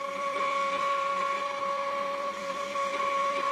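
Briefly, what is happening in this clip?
High-speed spindle of a desktop CNC engraving machine running with a steady whine as its bit cuts lettering into a plate.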